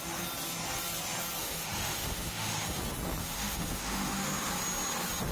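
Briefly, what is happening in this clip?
Toyota Vios engine running through an aftermarket exhaust with a re-elbow pipe and HKS muffler.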